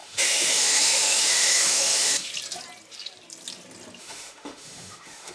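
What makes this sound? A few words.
water tap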